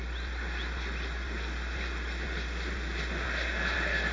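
Football stadium crowd noise: the steady din of a large crowd, swelling slightly toward the end, with a thin whistle tone near the end over a low steady hum.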